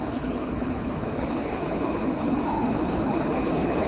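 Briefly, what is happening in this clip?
Alstom Citadis tram running on its rails.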